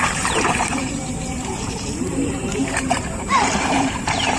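Bare feet wading through shallow water, splashing and sloshing in several short bursts.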